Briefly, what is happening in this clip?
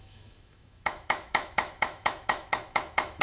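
Hammer lightly tapping a left-handed screw extractor, gripped in vise grips, into the hole drilled in a snapped bolt in an engine block, to make it bite. The taps come in two runs of sharp metallic strikes, about six, a short pause.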